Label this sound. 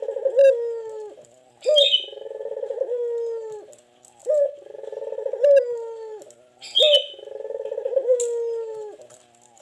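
dove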